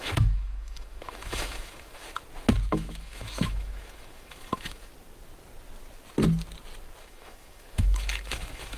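Axe blows splitting short lengths of wood on a log: four heavy strikes spread a few seconds apart, with lighter knocks between them.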